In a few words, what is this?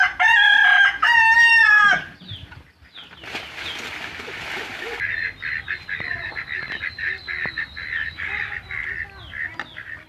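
rooster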